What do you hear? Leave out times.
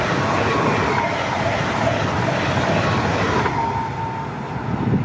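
Stadler FLIRT 3 electric multiple unit passing at speed.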